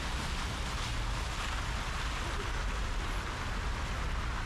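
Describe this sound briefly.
City street traffic: a steady low rumble of road traffic.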